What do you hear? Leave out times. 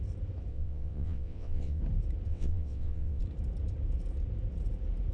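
Car interior road noise while driving on a wet, slushy snow-covered road: a steady low rumble of engine and tyres with a faint constant hum.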